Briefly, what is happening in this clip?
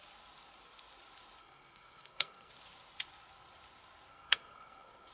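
Three short, sharp clicks over a faint, steady background.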